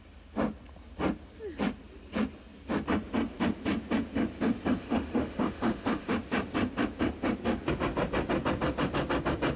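Steam locomotive chuffing as it pulls away from a standstill. The exhaust beats are sparse and widely spaced at first, then settle into an even rhythm that quickens to about four or five a second.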